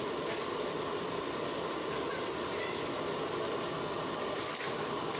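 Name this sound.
ladle stirring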